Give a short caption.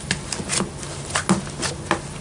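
Butter slime being pressed and kneaded by hand into instant snow to turn it into cloud slime: irregular crunching and crackling with many small sharp clicks and pops. A faint steady low hum lies underneath.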